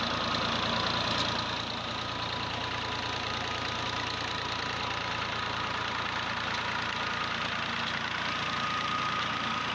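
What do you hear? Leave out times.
Fiat 480 tractor's three-cylinder diesel engine running steadily while it powers a tube well turbine pump through a long PTO drive shaft. A steady high whine runs over the engine sound.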